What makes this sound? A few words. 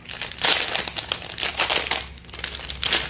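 plastic bag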